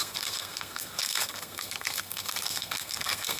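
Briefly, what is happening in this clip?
Thin printed parchment paper crinkling as it is folded and creased by hand, in quiet, irregular crackles.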